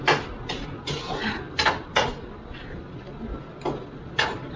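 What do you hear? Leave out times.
Close-up eating sounds of a person slurping and chewing instant noodles.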